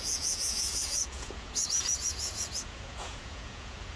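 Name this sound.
insect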